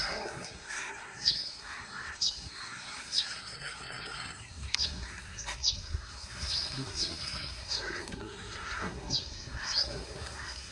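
Birds calling: short high calls that drop in pitch, about one a second, mixed with harsher, rougher calls, over a low steady rumble.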